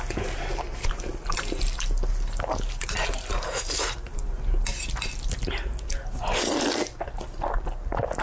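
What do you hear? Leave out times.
Close-miked eating sounds: wet chewing and lip smacking with crisp little clicks, and several longer noisy slurps of spicy instant noodles.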